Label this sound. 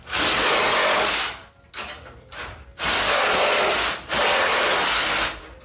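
reciprocating saw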